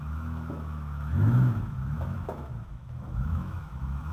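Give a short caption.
BMW 635CSi's straight-six engine running through a custom stainless steel exhaust, idling and blipped repeatedly so the revs rise and fall.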